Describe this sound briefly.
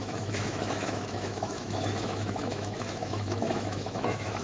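Thick gravy bubbling and simmering steadily in a metal kadai as a wooden spatula stirs through it.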